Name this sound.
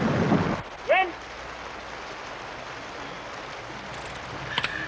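water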